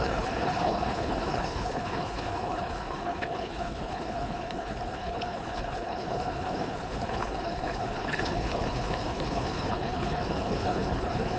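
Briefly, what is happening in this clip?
Wind rushing over an action camera's microphone on a fast mountain-bike descent, mixed with the tyres rolling on the road surface and a steady hum.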